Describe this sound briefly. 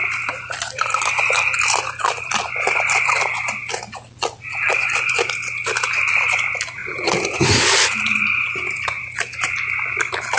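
Raccoons faintly crunching and chewing dry snack food such as Cheerios and wafer cookies: an irregular run of small crunches and clicks. A steady high trill of a night chorus runs behind it.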